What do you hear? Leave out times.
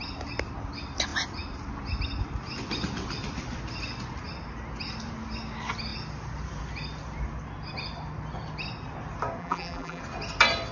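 A bird chirping over and over in a quick, regular run of short high notes, over a steady low hum.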